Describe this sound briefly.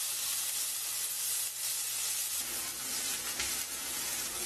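Chopped onion frying in hot oil in a frying pan: a steady sizzle with scattered small crackles.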